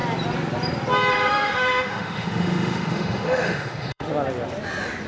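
A vehicle horn gives one steady honk of about a second, about half a second in, over street background noise.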